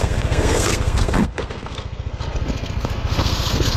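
A motorcycle engine idling steadily with a fast, even pulse, and a brief knock about one and a half seconds in.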